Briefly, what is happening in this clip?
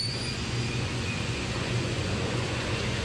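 Biesse Selco SK 4 panel beam saw running and cutting laminated sheet stock.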